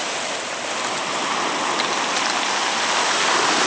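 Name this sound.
sea waves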